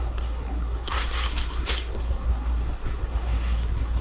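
A steady low hum with a few brief rustling, crackling noises, about a second in and again just before two seconds.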